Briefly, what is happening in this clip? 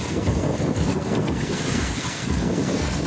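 Strong southwest-monsoon wind buffeting the microphone in steady gusts, over choppy sea waves washing and splashing against a concrete seawall.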